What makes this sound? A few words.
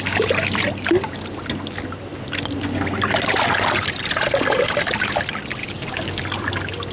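pouring water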